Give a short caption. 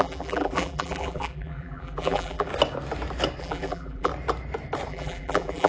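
Plastic knife cutting brownies in a metal baking pan: a run of short scrapes and clicks, with brief pauses between cuts.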